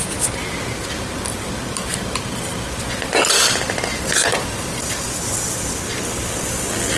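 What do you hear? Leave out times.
Plastic scraper tool rubbing over transfer tape on a ceramic mug.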